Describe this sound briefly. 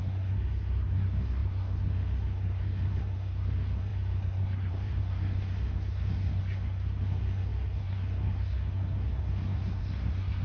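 Narrowboat diesel engine running with a steady low, pulsing rumble.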